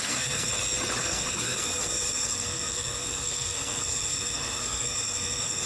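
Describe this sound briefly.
Micro Komodo brushless motor of a 1/24-scale SCX24 pull truck on a 3S LiPo, whining at a steady high pitch under load as it drags a weighted pulling sled over dirt.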